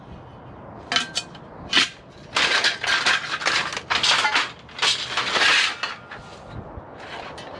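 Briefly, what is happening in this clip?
Lengths of extruded 6063 aluminum clanking and rattling against each other as they are handled and slid into a car's cargo area, in irregular runs of metal clatter with short pauses between.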